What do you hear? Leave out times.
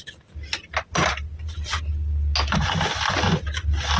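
Hand-cranked stainless steel pasta machine turning, its gears and rollers grinding and clicking in a rapid rhythm as a sheet of dough is pressed through.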